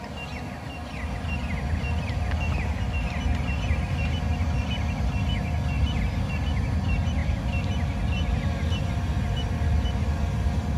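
Two small camera quadcopters, an M3 Max and an F198, hovering: a steady propeller hum with several whining tones. A bird calls over it in a quick run of short, falling notes, about three a second, for most of the stretch.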